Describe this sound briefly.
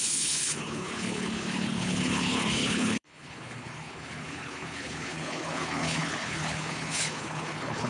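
Paint spray gun hissing steadily as it sprays paint.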